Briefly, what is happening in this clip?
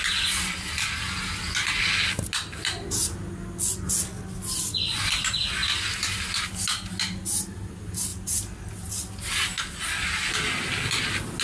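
Small Arduino robot car's plastic-geared DC motors whirring in short spurts as it drives and turns. Its loose chassis and wheels rattle and click on a tiled floor, with many sharp knocks.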